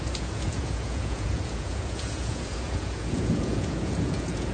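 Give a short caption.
Heavy rain pouring down onto wet asphalt and parked cars, a steady downpour hiss.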